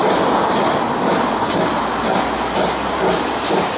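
Steam tank locomotive hauling a train slowly, its exhaust chuffing evenly about twice a second over a steady hiss of steam.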